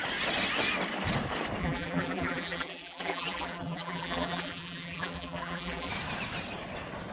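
Radio-controlled monster truck driving on a dirt track: its motor and gears whine as it speeds up and slows, with a brief lull about two and a half seconds in.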